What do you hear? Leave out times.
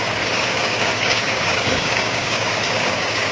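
Steady rush of water splashing into a koi pond from an inflow or small waterfall, with a low hum underneath.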